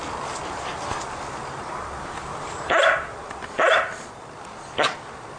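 A dog barking three times, short sharp barks about a second apart, starting about halfway through, the first two the loudest.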